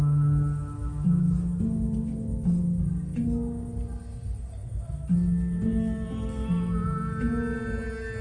Kienitz, Letschin, Kirchencafe - Tempeljazz, concert
stepping inside the church, listening to a concert by Manfred Sperling, Papasax and Nikolas Fahy, remarkable sounds of a Hang, a new percussive instrument
(Sony PCM D50, DPA4060)